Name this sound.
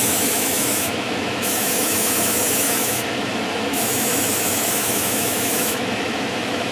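airbrush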